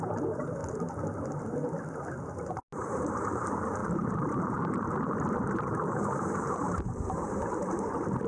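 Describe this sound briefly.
Underwater rumbling and crackling noise picked up by a camera in its dive housing, muffled and steady, cutting out for an instant at each of several edits.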